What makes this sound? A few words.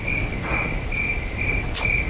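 cricket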